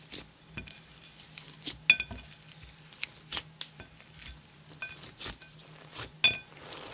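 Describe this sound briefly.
Hands kneading and stretching clear slime packed with glitter and star sequins in a glass bowl: irregular sticky crackles, pops and little clicks as the slime folds and pulls apart.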